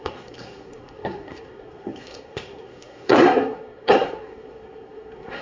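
A removed Suzuki GS500E motorcycle engine being manoeuvred onto a wooden plank on a bathroom scale: a few light clicks and knocks, then two heavy wooden thumps under a second apart near the middle as the engine is set down on the board.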